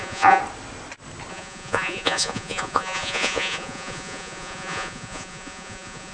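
A short spoken syllable, then soft whispering close to the microphone.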